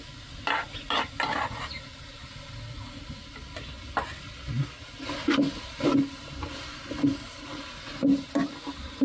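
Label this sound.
stirring pan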